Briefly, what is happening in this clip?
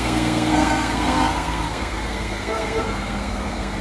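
Diesel semi trucks rumbling steadily as they pass in a truck parade.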